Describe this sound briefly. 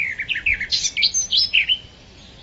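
Small songbirds chirping and twittering in quick bouts of short high notes.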